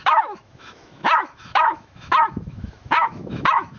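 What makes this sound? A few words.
dog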